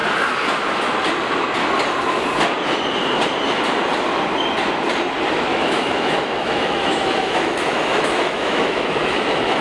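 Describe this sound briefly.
New York City Subway R68 train running along the track through the station.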